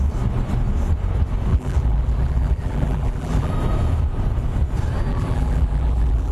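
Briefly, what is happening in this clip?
Steady road noise inside a moving car's cabin, a deep, continuous rumble of tyres and engine, driving through a highway tunnel.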